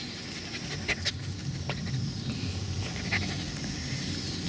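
A ten-week-old wolfdog pup panting as it rolls on its back in the grass, with a few sharp clicks between about a half and three seconds in.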